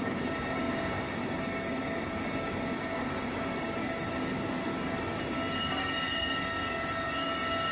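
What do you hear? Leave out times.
Inside the cabin of a CH-47 Chinook helicopter, its engines and rotor drive running: a loud, steady drone with several high, steady whining tones on top.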